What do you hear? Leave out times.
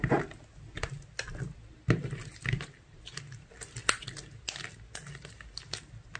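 Clear slime being stretched and pressed by hand, giving many irregular sticky crackles and small pops. The slime is partly melted and a little sticky.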